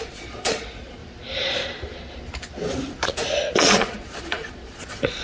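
Scattered small clicks and rubbing of a car seatbelt buckle as a child presses at its release button without managing to push it hard enough, with a sharper knock about three and a half seconds in and a dull thump near the end.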